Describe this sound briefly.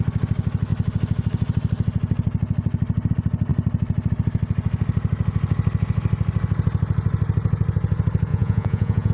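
Italika WS150 scooter's GY6 150cc single-cylinder four-stroke engine running through a Yoshimura TRS tri-oval carbon-fibre muffler.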